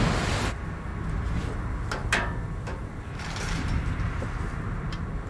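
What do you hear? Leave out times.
Machine-shop noise.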